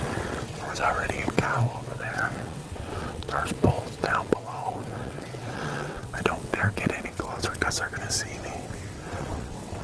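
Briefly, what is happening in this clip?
A man whispering, with a few light clicks.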